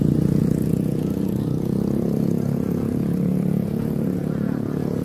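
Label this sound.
vehicle engine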